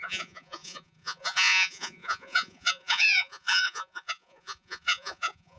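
Vietnamese bantam chickens clucking in rapid short notes, with a few louder, longer calls around the middle.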